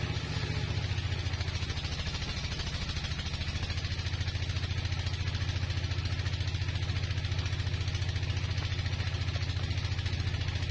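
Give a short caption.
Sawmill running under load as its blade cuts lengthwise through a large, dense log: a steady engine drone with a continuous hiss from the cut.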